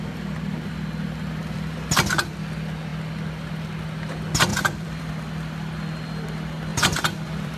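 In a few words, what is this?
packaging machine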